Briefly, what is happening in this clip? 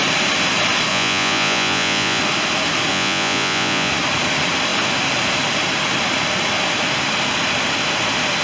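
Water spilling over a concrete spillway dam and churning into the river below: a steady, loud rushing.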